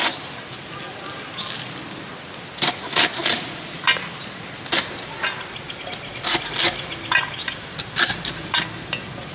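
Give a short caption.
Fresh spinach being cut by hand with a small knife over a steel plate: short, sharp snips and clicks at an irregular pace as the stems are cut through.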